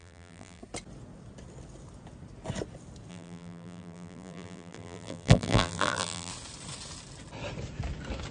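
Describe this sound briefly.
Large stones being set down and shifted on a floor of gravel and broken clay roof tiles.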